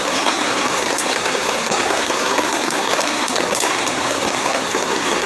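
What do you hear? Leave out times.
Small wood campfire crackling, with irregular sharp pops over the steady rush of a flowing creek.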